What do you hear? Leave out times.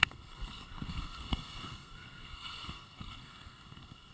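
Rossignol skis sliding and scraping over packed snow at speed, mixed with wind rushing over the microphone, rising and easing through the turns.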